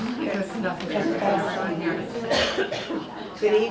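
Untranscribed speech and chatter among people in a meeting room, with a cough about two and a half seconds in.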